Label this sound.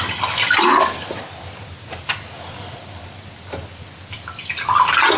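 pouring water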